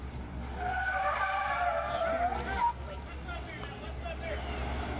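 Car tyres squealing on pavement for about two seconds as a car skids through a cone course, ending with a short loud sound, over a steady low rumble.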